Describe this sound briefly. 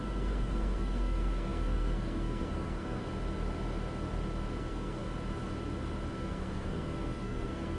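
Steady room noise: a low hum and an even hiss, with a faint steady high tone above them.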